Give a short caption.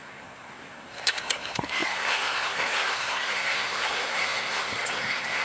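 Spinning reel being cranked to retrieve line: a few sharp clicks.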